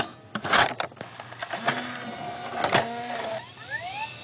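Cassette tape mechanism: a couple of sharp plastic clicks as the tape is loaded, then a steady motor hum with another click, and a motor whine rising in pitch as the tape spins up.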